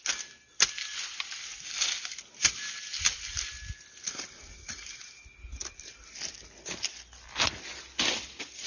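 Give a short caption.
Dry grass and dead weed stalks crackling and tearing as they are pulled up and gathered by hand, in irregular rustling bursts.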